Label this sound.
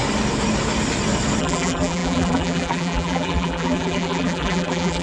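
lathe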